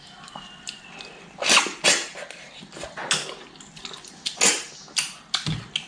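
Close-up eating noises as cooked snails are sucked out of their shells: several short, loud slurps spread through, with quieter mouth sounds in between.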